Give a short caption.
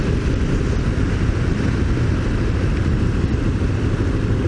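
Honda VFR V4 motorcycle engine idling.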